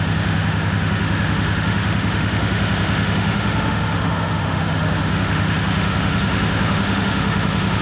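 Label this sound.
diesel locomotive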